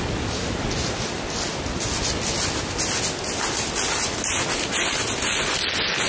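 Footsteps crunching through dry fallen leaves. They are faint at first and grow louder from about three seconds in as the walker comes closer, at roughly two steps a second.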